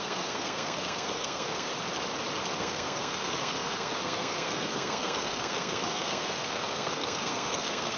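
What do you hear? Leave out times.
Steady rain falling on a car, heard from inside the cabin: an even hiss of drops on the windshield and body, with no other sounds standing out.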